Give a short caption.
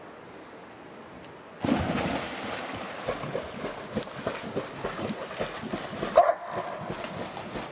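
Soft river flow.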